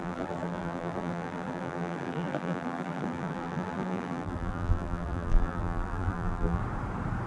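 Steady outdoor rushing noise with wind buffeting the microphone, the low rumble of the gusts dropping away and then coming back about halfway through with a couple of thumps.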